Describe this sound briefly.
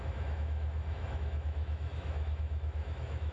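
A pair of EMD GP39-2 diesel locomotives, turbocharged 12-cylinder 645 engines, working a freight train as it approaches, with a deep steady engine rumble.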